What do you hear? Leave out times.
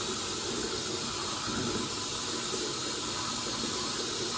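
Bathroom sink tap running steadily while a face is rinsed under it, washing off a face mask.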